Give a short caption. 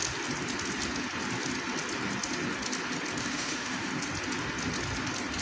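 Steady rain falling, with individual drops ticking close by.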